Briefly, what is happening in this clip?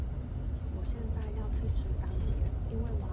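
Steady low rumble of a double-decker bus's engine and road noise, heard from inside on the upper deck, under a woman's talking.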